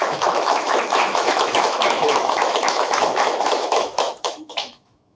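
Audience applauding: dense clapping that thins out after about four seconds to a few last separate claps and stops about a second later.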